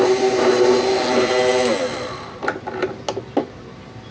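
Bench hollow-chisel mortiser's electric motor running with a steady hum, then winding down and fading about two seconds in. Then come five or so sharp wooden knocks as the workpiece is taken out of the machine's vise.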